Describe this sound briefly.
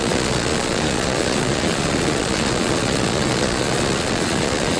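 Shallow river water running over stones, a steady rush.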